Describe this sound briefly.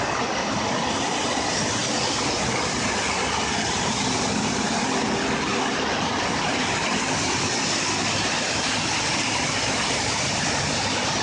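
Road traffic driving through a flooded street: a steady wash of engine and tyre noise, with tyres hissing and splashing through standing water and swelling gently as vehicles pass.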